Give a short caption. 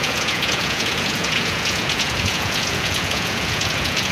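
Heavy rain falling steadily on pavement and grass: a dense, even hiss with many fine drop ticks.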